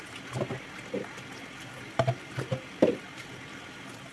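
Kitchen tap running into a stainless steel sink while dishes are rinsed, with about six short knocks and clatters of dishes being handled, the loudest about three seconds in.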